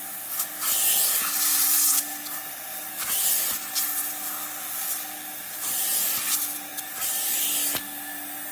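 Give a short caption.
Hot-water carpet extractor running with a steady motor whine, its clear upholstery tool sprayed and pulled across a fabric couch cushion in repeated passes, each a loud rush of suction hiss.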